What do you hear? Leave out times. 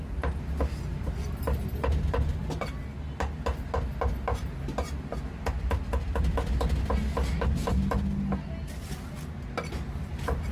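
Rectangular cleaver chopping braised pork on a thick round wooden chopping block.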